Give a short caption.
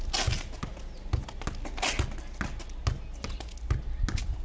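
Volleyball bumped again and again in forearm passes against a concrete wall.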